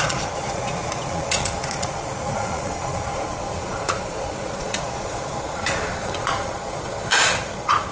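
Stainless-steel idiyappam press and steel plates clinking and knocking as they are handled, a scattered series of short metal knocks with one louder clatter near the end.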